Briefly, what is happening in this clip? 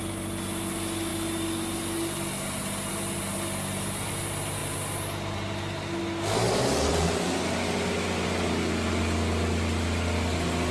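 Gleaner R72 combine's diesel engine running.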